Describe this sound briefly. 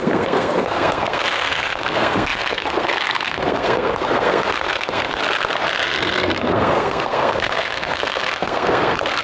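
Fireworks crackling and popping continuously: a dense spray of small bangs and fizzing.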